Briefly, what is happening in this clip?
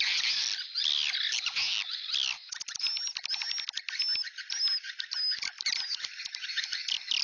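Swiftlet lure call (suara tarik walet): a dense, continuous chorus of rapid, high twittering chirps from many swiftlets, a recording played at a swiftlet house to draw the birds in to roost at dusk.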